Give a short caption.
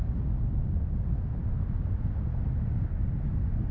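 Wind buffeting the microphone of a camera mounted on the roof of a moving car: a steady, loud, low rumble with the car's road noise underneath.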